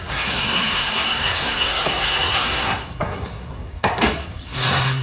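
Cordless drill-driver running while removing screws from a UTV's roll-cage speaker mount. The first run lasts about two and a half seconds, its whine rising as it spins up and then holding steady. A click comes a little after four seconds, followed by a shorter second run near the end.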